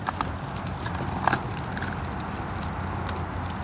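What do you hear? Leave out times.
Collapsible folding wagon rolling along a concrete sidewalk.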